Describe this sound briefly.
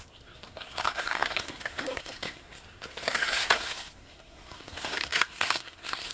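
Layers of a banana stem's fibrous leaf sheaths being peeled and torn away by hand: a series of crisp tearing and crunching bursts, some with sharp snaps, as the stem is stripped down to its tender inner core.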